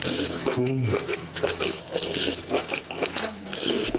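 Close-miked slurping and chewing of black tripe (beef omasum) strands dripping with chili oil: wet sucking, lip smacks and many quick mouth clicks, with a brief tone falling in pitch about half a second in.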